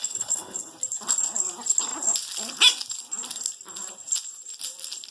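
Two small dogs play-growling in short repeated bursts as they tussle over a plush toy, with one sharp, louder yip about two and a half seconds in.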